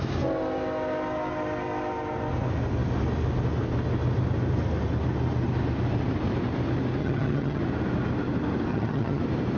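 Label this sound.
freight train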